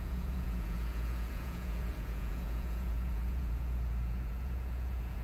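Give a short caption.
Big truck's engine running steadily as a low drone, heard from inside the cab while it drives slowly.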